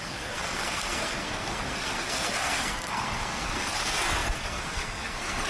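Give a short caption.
Wind rushing over the microphone in gusts.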